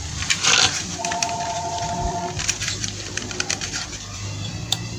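Light knocks and rubbing from the hard plastic housing of a pond pump being handled and turned in the hand, with one sharper knock about a second in. A faint steady two-note tone sounds briefly in the background.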